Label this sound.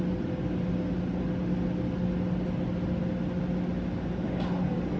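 machine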